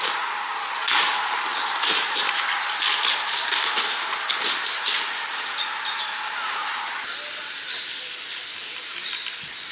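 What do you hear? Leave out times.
Camper handling gear at the tent entrance.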